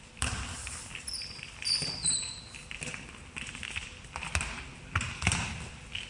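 Handballs bouncing and thudding on a wooden sports-hall floor, irregular knocks about a second apart, with sneakers squeaking briefly on the floor in between; the large hall echoes.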